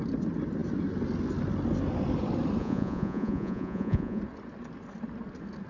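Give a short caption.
Wind buffeting a handlebar-mounted phone's microphone while cycling, with scattered clicks and rattles from the bike and holder.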